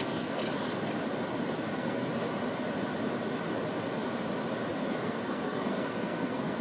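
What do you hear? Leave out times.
Steady flight-deck noise of a Boeing 737-800 on approach: an even rush of airflow and engine noise with several steady hum tones in it, and a few short patches of high crackle.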